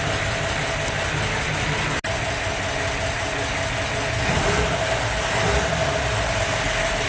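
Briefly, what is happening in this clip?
Toyota FJ40's original straight-six petrol engine, fitted with a header and a Weber carburetor, running steadily.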